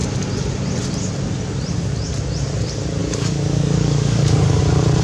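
A steady low engine hum, with runs of short high chirps that rise in pitch, several a second, during the first half.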